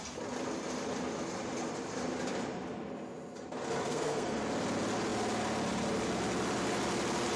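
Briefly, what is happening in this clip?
RHP 400 concrete block machine running its two-layer moulding cycle: a loud, rapid mechanical rattle and vibration as the mould is filled and the concrete compacted.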